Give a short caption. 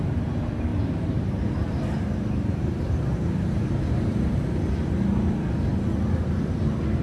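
Steady low outdoor rumble with no distinct events, of the kind made by distant city traffic.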